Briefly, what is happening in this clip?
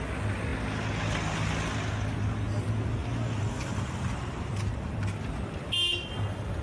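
Street traffic.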